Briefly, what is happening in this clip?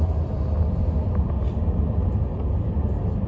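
Cabin rumble of an E5 series Shinkansen slowing into a station.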